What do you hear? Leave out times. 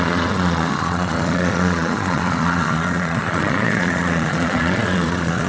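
1947 Harley-Davidson's V-twin engine idling steadily, newly brought back to running after sitting some 60 years.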